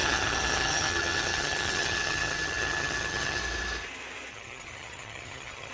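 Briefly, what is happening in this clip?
Log truck's engine labouring under a full load of logs, revving up and down.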